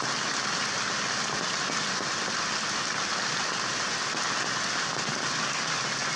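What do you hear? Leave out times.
Steady rain falling.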